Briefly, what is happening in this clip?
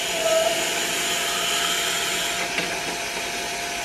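A lathe runs with a steady whine while a hand-held drill bit bores into the spinning pen-section blank, drilling out the recess for the nib unit collar.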